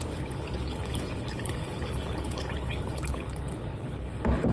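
Water pouring from a jug into a stainless steel pot of curry, a steady splashing, with two sharp knocks near the end.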